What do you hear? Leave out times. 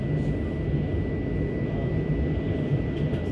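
Cabin of a moving fourth-generation S-train electric multiple unit: a steady running rumble from wheels and track.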